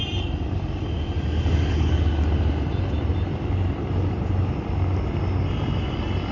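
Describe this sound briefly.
Large river passenger launch under way: a steady low engine drone with the rush of water and wind.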